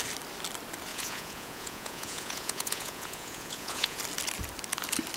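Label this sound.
hermit crab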